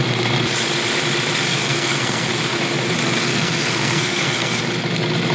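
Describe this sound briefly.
Belt grinder running with a forged 1045 steel axe head pressed against the moving belt, a steady grinding of metal on abrasive that shifts in tone as the pressure changes.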